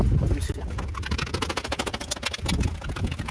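A screwdriver stabbing drainage holes through the plastic of a potting-soil bag: a quick run of crackling pokes and plastic rustling.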